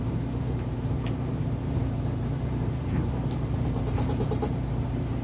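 Bench power supply under heavy load, feeding current into a shorted 15 V rail, with a faint steady low hum. About three and a half seconds in comes a quick, even run of about a dozen light clicks, as its adjustment knob is turned up.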